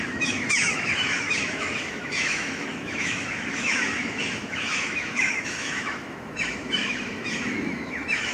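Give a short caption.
Wild birds chirping and singing continuously, a busy chorus of short calls, with an occasional louder call standing out.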